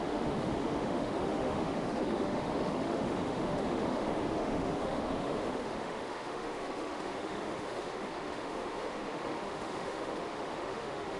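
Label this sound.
rushing noise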